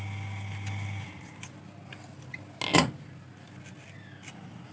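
Small metal parts of a soldering iron being handled, with a few light clicks and one louder knock about two and a half seconds in. A steady hum cuts off about a second in.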